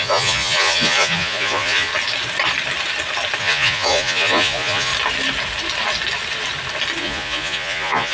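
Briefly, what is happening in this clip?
Onions, green chillies and ginger-garlic paste sizzling in oil in a metal kadai.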